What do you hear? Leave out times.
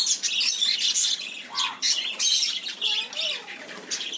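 Aviary flock of budgerigars and cockatiels chirping and chattering continuously in a dense, high-pitched din.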